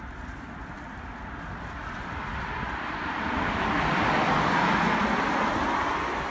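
A motor vehicle driving past on the road: its engine and tyre noise swells to a peak about halfway through and then fades away.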